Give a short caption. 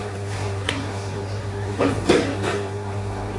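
Irregular clinks and taps against a stainless steel pan as seasoned fish fillets are handled and laid in it, over a steady low hum.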